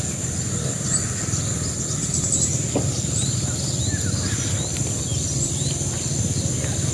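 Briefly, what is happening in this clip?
Rice-field ambience: a steady high-pitched insect drone with short bird chirps scattered throughout, over a steady low rumble.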